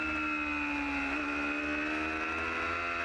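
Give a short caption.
Superbike's engine at race speed, heard from a camera mounted on the bike. Its pitch climbs and falls as the rider works the throttle through the corners, with about five sudden short drops.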